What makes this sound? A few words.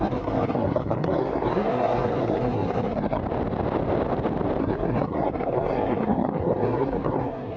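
wind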